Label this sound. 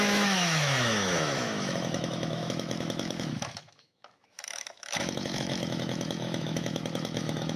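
brush cutter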